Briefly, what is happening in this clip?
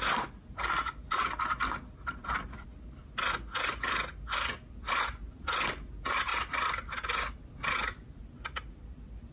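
Wooden parts of a small hand-worked cat-and-mouse automaton scraping and clicking against each other as it is moved back and forth. The strokes are short and come in several runs, with pauses between them.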